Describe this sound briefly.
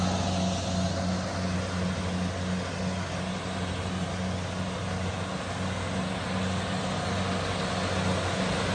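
Kubota DC-70 Plus combine harvester running while it cuts and threshes rice.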